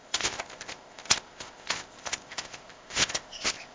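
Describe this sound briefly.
Fastening tools driving fasteners into a wooden screen-room frame.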